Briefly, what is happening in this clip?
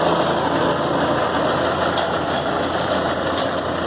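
Diesel tractor engine running steadily under load while it drives a tractor-mounted round baler picking up paddy straw, a dense mechanical din.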